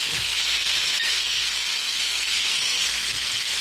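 A shallow pan of oysters, bell pepper and tomato boiling hard in broth, giving a steady bubbling sizzle. A single small click about a second in.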